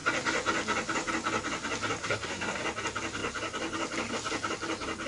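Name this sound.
dog panting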